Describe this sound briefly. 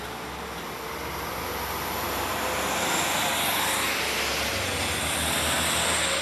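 Heavy diesel trucks driving up a steep hill road close by.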